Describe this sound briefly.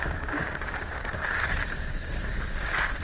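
Wind noise on the microphone of a camera mounted on a hang glider's wing in flight: a steady rush of airflow with a low rumble, swelling and easing in gusts.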